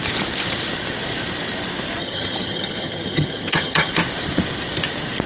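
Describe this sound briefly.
Irregular sharp knocks and clicks, at times in quick runs, over a steady high-pitched insect buzz of the forest.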